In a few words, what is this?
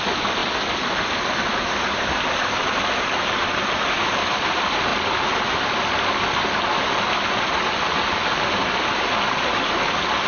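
water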